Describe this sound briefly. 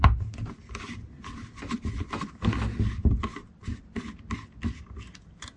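Flat-blade screwdriver turning and scraping in the plastic brush cap of a DeWalt DW735 planer motor as the cap is unscrewed, giving many small irregular clicks and rubbing sounds.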